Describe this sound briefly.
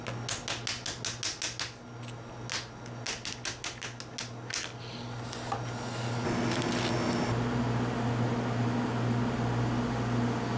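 Clear plastic chocolate mould tapped repeatedly on the counter, knocking the poured white chocolate flat and bringing up air bubbles.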